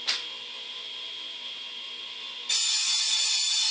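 Radial arm saw cutting through plastic pipe: a loud, hissing cut that starts suddenly late on and lasts about a second and a half. Before it there is one sharp knock.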